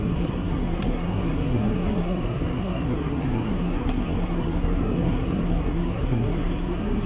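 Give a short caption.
Tractor engine running steadily under load, heard inside the cab while it drives the sand sweeper through the power take-off, with a low steady hum.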